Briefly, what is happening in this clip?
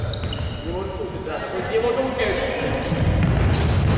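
Indoor futsal play in a sports hall: the ball being kicked and bouncing on the hard floor, with players calling out to each other, all echoing in the large hall.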